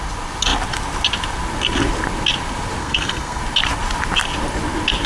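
Dry snow crunching in a steady rhythm, about three crunches every two seconds.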